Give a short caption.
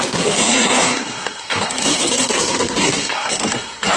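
A dog nosing and mouthing a plastic canister, scraping and knocking it over frozen, snow-dusted ground: a busy run of scrapes, clatters and rattles.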